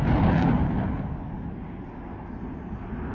Eurofighter Typhoon Flyby 002 – Close Proximity
A recording of a flyby of a Eurofighter Typhoon – a modern jet engine fighter airplane – at an airshow in Berlin, Germany. Recorded at ILA 2022.
Aircraft, Airport, Airshow, Aviation, Engine, Eurofighter, Fighter-Jet, Flight, Flyby, Fuel, Jet, Jet-Engine, Manoeuvre, Plane, Roar, Rocket, Stunt, Typhoon, War